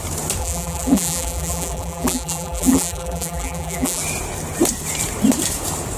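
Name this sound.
stick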